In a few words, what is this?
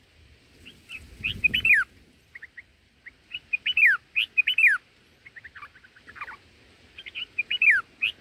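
bulbul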